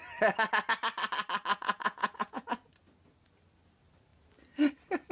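A man laughing: a rapid run of short giggles, about ten a second, for a couple of seconds, then three short vocal sounds near the end.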